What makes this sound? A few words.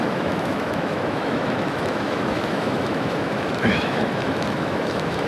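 sizzling pot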